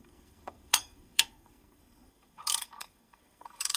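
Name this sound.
ratchet wrench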